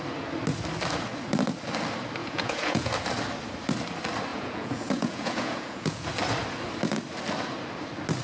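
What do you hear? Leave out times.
Aerial firework shells bursting in a display.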